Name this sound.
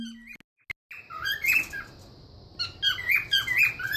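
cockatiel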